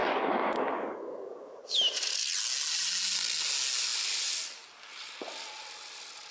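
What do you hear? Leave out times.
Handmade 16 mm butterfly fireworks burning with a rushing hiss.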